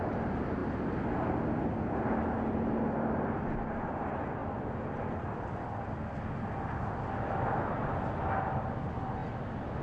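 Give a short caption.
Airbus A350-900's Rolls-Royce Trent XWB jet engines at takeoff thrust on the takeoff run: a steady jet noise with a whine that slowly drops in pitch.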